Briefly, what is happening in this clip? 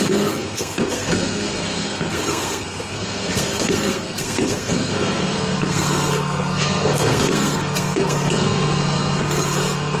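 CNC bottle screen printer (MSP-400X) running through its printing cycles.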